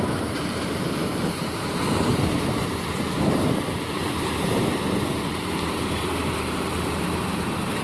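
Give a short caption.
Syan 998 combine harvester running under load as it cuts and threshes wheat: a steady, noisy machine drone.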